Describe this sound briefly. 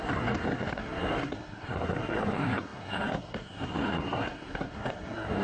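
Aerial fireworks shells bursting in a rapid barrage, many overlapping bangs over a continuous rumble.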